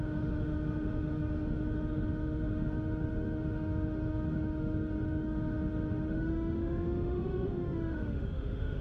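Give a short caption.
RC airplane's motor and propeller, heard from a camera on the plane in flight: a steady, loud drone over a rush of noise.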